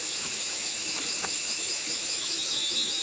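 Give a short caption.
Insects chirring: steady high-pitched trilling with rows of rapid pulses.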